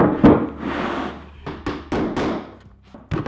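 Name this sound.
cordless drill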